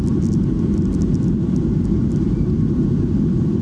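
Jet airliner cabin noise in flight: a loud, steady deep rumble of engines and rushing air heard from inside the passenger cabin.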